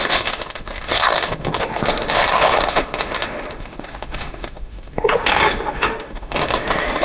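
Foil booster-pack wrapper crinkling and tearing as it is handled and opened, with a metal medallion clinking out of the pack a little past halfway.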